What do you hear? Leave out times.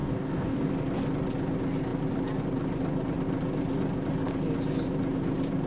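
Scania DSC9 diesel engine of a Scania L94UB bus running at a steady engine speed, heard from inside the passenger saloon as a constant drone.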